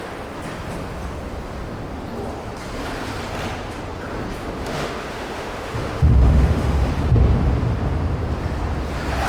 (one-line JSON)
{"title": "北海坑道, Nangan Township - Abandoned War trenches", "date": "2014-10-14 14:39:00", "description": "Abandoned War trenches, Wave\nZoom H6 +Rode NT4", "latitude": "26.14", "longitude": "119.93", "altitude": "65", "timezone": "Asia/Taipei"}